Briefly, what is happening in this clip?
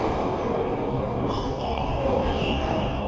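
Indoor badminton doubles.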